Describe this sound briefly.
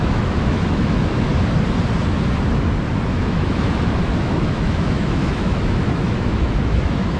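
Steady roar of whitewater river rapids, with a few brief sharper splashes as waves break over the raft's pontoons.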